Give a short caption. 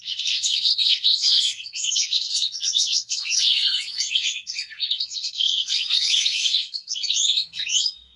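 European goldfinch singing: a fast, unbroken stream of high twittering and trills.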